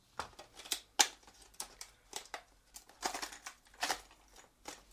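A fishing lure's packaging being worked open by hand: irregular clicks and crinkles, the sharpest about a second in.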